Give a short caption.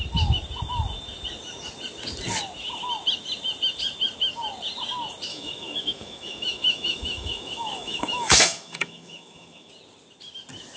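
Birds calling in the scrub: a high steady trill and repeated short falling chirps.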